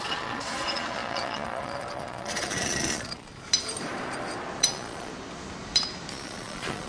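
Workshop tool noise: a steady clatter with sharp knocks, three of them about a second apart in the middle.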